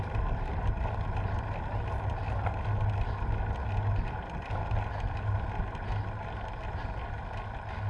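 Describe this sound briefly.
Wind rumble and road noise on a bicycle-mounted camera's microphone as the bike rides up the road. The low buffeting rumble is steady.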